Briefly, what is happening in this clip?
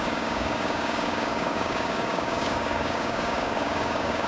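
A machine runs with a steady hum made of several held tones.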